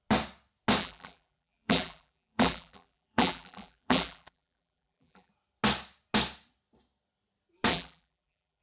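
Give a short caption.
Small hammer driving nails into a wooden board: sharp, ringing blows in quick groups of two or three, with short pauses between groups.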